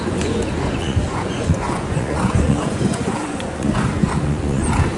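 Horse cantering over sand arena footing: muffled hoofbeats in an uneven rhythm, about two a second, over a steady low rumble.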